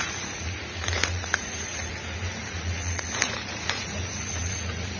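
Footsteps and rustling through dry leaf litter and undergrowth, with a few scattered crackles of twigs and leaves, over a steady high-pitched drone in the background.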